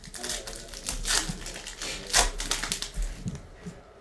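A foil trading-card pack wrapper torn open and crinkled by hand: a run of sharp crackles, loudest about a third of the way in and again a little past the middle.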